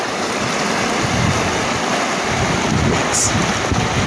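River water rushing and churning over rocks at the bank, a steady wash, with wind buffeting the microphone in low gusts from about a second in.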